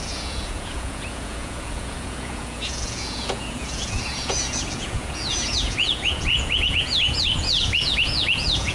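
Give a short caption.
Small songbirds giving quick runs of short, high chirps, each note sweeping in pitch.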